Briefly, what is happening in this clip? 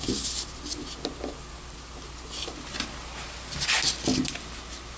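Light metal clicks and taps from handling a vintage Craftsman 3/8-inch drive ratchet during reassembly.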